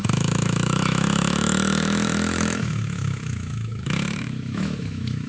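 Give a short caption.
Small dirt bike engine revving up and down as the bike is ridden and turned through snow, its pitch rising and falling repeatedly.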